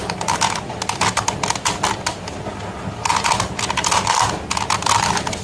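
Plastic face-turning octahedron puzzle being turned quickly through an algorithm: runs of rapid clicks as its faces turn, with a short pause just past the middle.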